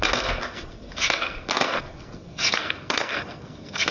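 Skateboard on concrete during kickflip attempts: several sharp clacks of the tail popping and the board and wheels slapping down, each followed by a short rush of wheels rolling.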